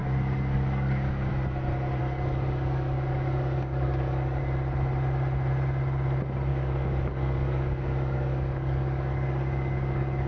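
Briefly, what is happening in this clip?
Fishing boat's engine running steadily with an even drone.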